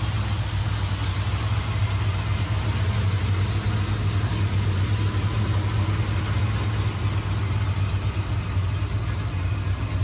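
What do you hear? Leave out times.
Ford 302 V8 crate engine with a four-barrel Edelbrock carburettor idling steadily through long-tube headers and dual exhaust, a low, even rumble.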